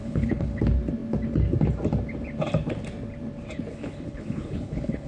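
Young coturnix quail shuffling and scratching about in wood shavings: a run of quick taps and rustles, busiest and loudest about a second in, with a few short, soft high chirps.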